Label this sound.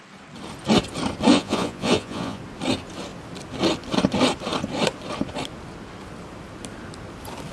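saw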